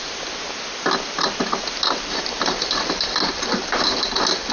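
Irregular light clicks, a few a second, starting about a second in, as a gear-track screw is tightened down to lock a transducer arm's adapter into a kayak's track.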